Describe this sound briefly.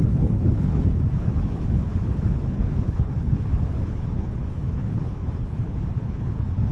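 Road and wind noise of a car driving at expressway speed: a steady low rumble of tyres and wind.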